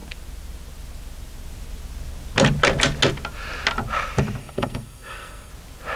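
Glazed wooden door being unlatched and opened: a quick run of four or five sharp clicks and knocks about two and a half seconds in, then faint rustling.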